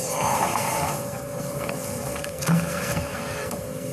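Sheets of paper being handled and shuffled at a lectern, a soft rustle with a couple of light knocks, over a steady faint hum.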